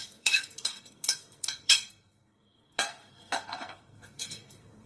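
Spoon scraping and knocking on a ceramic plate as fried chana dal is tipped off it into an aluminium pot: a run of sharp clinks and rattles, a brief pause about two seconds in, then a few more that die away.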